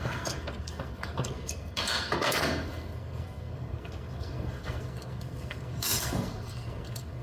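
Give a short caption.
Irregular metallic clicks and clinks of a valve spring compressor and small steel valve parts being worked on an aluminium motorcycle cylinder head.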